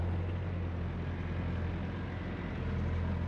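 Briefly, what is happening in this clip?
Bobcat S530 skid steer's diesel engine running steadily as the machine is driven.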